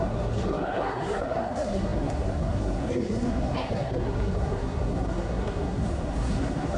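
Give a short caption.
Brief, indistinct voices of people greeting each other, over a steady low rumble.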